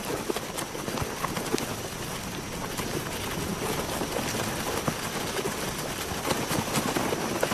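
Swarm of driver ants (siafu) crawling through dry leaf litter: a dense crackling rustle full of small ticks, growing a little louder near the end.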